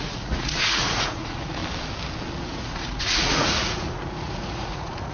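Dry sand and charcoal crumbling and spilling under a hand: two bursts of trickling, crunchy grains, about half a second in and again about three seconds in.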